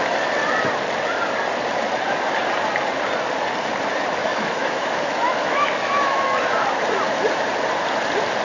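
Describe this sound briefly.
Steady rushing and splashing of water from fountain jets and a water-cannon spray falling into a pond, with faint distant voices over it.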